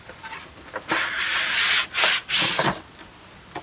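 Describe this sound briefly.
Paper record sleeves being drawn out of a vinyl album's cardboard jacket.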